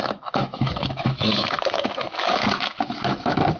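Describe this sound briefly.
Clear plastic bag full of tiny plastic building bricks crinkling and crackling as it is taken out of its cardboard box and handled.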